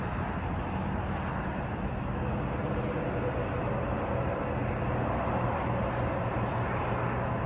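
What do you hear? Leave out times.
Steady outdoor night ambience: a low, even hum under a wash of noise, with faint, regular insect chirping high up.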